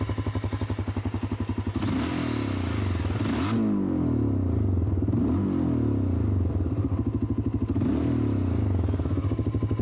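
Honda Dominator NX650's single-cylinder engine running with the bike stationary: it idles with an even thump, is revved about two seconds in and held up with rises and falls for several seconds, then settles back to idle near the end. The rider is listening for an engine noise that he cannot explain.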